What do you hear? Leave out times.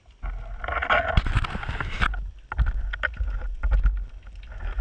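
Muffled water noise and handling knocks picked up by an action camera in an underwater housing while a spearfisher swims and handles his catch.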